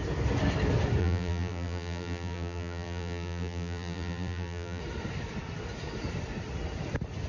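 Amtrak Acela Express high-speed trainset passing close by at speed: a steady rush of wheel and air noise with wheel clatter on the rails, and a single sharp click near the end.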